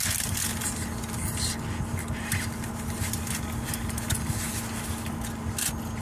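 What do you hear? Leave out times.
Paper rustling and crinkling in a few short bursts as a tissue is rummaged for and pulled out, over a steady low hum in the car cabin.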